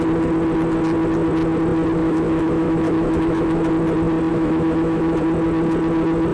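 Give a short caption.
Steady hum of a flying wing's electric motor and propeller running at constant cruise throttle, one fixed pitch with no rise or fall, heard through the airframe by the onboard camera.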